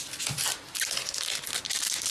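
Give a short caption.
Trading card pack wrappers being torn open and crinkled.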